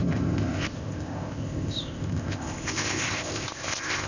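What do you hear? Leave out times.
A dry sand-cement chunk crumbled by hand.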